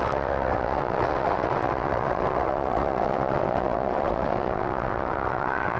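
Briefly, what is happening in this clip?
Busy motorway traffic: heavy lorries and cars passing, a continuous rush of tyre noise and truck diesel engines that swells and eases as each vehicle goes by.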